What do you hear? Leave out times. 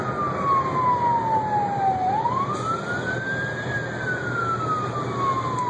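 Rescue truck's siren heard from inside the cab while responding with lights and siren.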